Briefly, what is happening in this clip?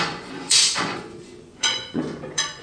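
Metal drum lid of a Laguna C|Flux 1 cyclone dust collector clanking against the cyclone and frame as it is fitted into place.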